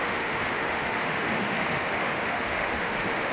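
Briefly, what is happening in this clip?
A large audience applauding steadily in a concert hall after a band performance.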